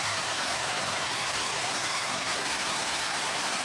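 Steady rush of a trout creek running high, a constant even wash of water noise.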